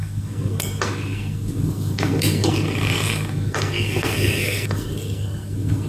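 Small sharp clicks and scratchy scraping from a precision screwdriver and fingers working the screws and metal head-actuator arm of an opened hard disk drive, over a steady low hum.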